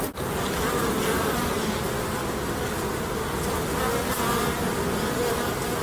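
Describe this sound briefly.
Honeybees buzzing at a busy hive entrance: a steady, dense hum of many wings, with the pitch of single bees rising and falling as they fly close past.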